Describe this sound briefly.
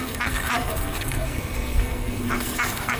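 Domestic ducks quacking in short, scattered calls.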